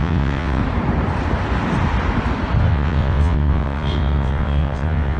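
Steady hum of road traffic with an uneven low rumble underneath.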